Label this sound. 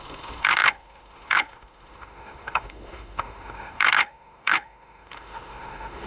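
camera shutter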